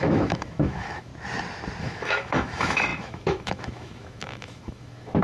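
Scattered knocks and light clatters of hard toy pieces being handled and set down, loudest about two and a half seconds in and again near the end.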